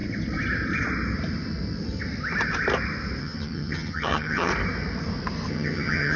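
Evening woodland chorus: a trilling call about a second long repeats every couple of seconds over a steady high insect drone, with a few sharp clicks.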